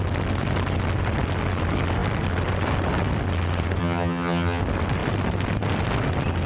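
Multirotor drone's electric motors and propellers running steadily in flight, picked up by the camera mounted on the drone, with a constant low hum and wind rushing over the microphone.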